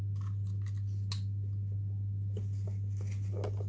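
A few faint clicks and taps as the small parts of a handheld incense burner are handled, over a steady low hum.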